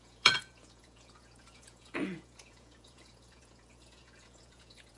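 Eating sounds from fried tilapia picked off a plate by hand: a sharp click about half a second in, then a brief mouth sound about two seconds in.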